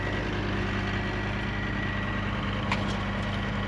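John Deere skid steer loader's diesel engine running steadily at low revs, with a single brief click about three seconds in.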